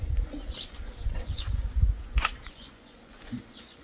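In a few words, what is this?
bird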